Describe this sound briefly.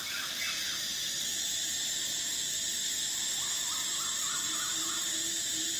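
Cicadas droning in tropical forest: a steady high buzz.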